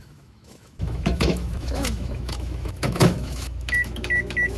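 Microwave oven running with a steady low hum, with a few clattering knocks of handling. Near the end it gives three short beeps, signalling that the heating is done.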